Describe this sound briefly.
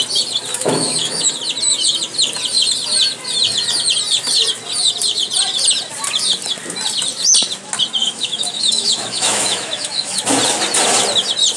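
A brood of baby chicks peeping: a continuous, overlapping chorus of rapid high-pitched cheeps while they feed.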